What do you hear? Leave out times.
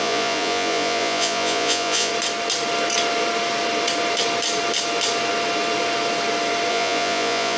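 Inverter stick welder running with a steady whir and a constant whine.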